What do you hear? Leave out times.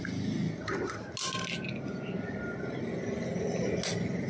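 Steel spoon cracking eggshells and clinking against a glass bowl as two eggs are broken into it: about half a dozen sharp taps and clinks, one of which rings briefly.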